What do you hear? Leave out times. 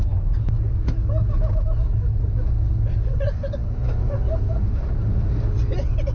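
Citroën C15 van's engine and road noise, a steady low drone heard from inside the cabin while driving.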